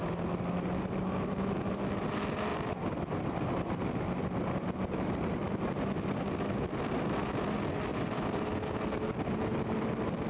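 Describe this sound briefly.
In-car sound of a Locost club racing car's engine under hard load, with wind rush in the open cockpit.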